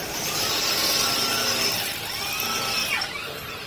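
Power tool at a building front running twice, its whine rising and then falling in pitch each time, over a steady street hiss that fades near the end.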